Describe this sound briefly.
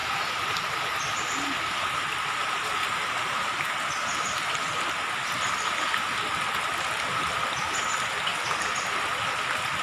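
Steady rain falling on shallow floodwater, an even hiss with a thin steady high tone running through it.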